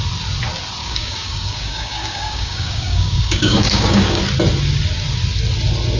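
Slices of chicken ham sizzling steadily in oil in a stainless steel frying pan. About halfway through, a metal slotted spatula scrapes and clicks against the pan as the slices are turned, with two sharper clacks.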